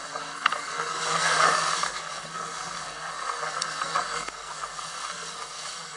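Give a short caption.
Water rushing and splashing along the hulls of a Weta trimaran under sail, mixed with wind on the microphone.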